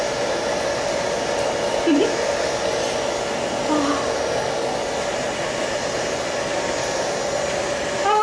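Small fan motor of a USB-powered bubble machine running with a steady whir and a constant hum as it blows out streams of bubbles. A woman gives short laughs and exclamations over it, the loudest one near the end.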